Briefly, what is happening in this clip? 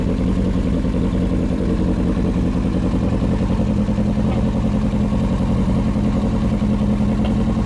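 Yamaha R1 inline-four motorcycle engine idling steadily through a Yoshimura aftermarket exhaust, with no revving.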